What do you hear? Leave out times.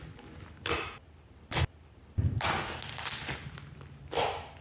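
Hands squeezing and pressing a large mass of glossy slime: a series of sharp pops and crackling squelches as trapped air bursts out, with short quiet gaps between them.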